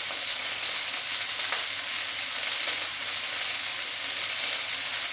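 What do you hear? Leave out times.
Sausage links frying in a pan: a steady high sizzling hiss with faint crackles throughout.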